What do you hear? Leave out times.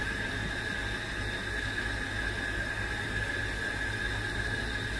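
Water running steadily from a pull-out sink hose into a full washbasin, with a steady whistling tone over the rush of water.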